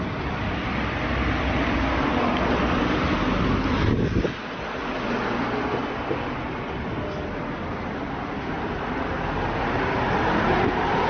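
Street ambience of road traffic passing along a town street, a steady even noise that dips suddenly about four and a half seconds in and builds again toward the end.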